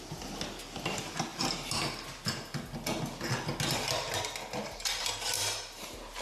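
Steel fish tape being fed off its reel and pushed up through an outlet box knockout into the wall cavity: a fast, irregular clatter of clicks, rattles and scrapes.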